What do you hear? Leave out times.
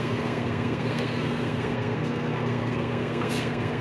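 GE Spacemaker XL1800 microwave oven running: a steady, even hum.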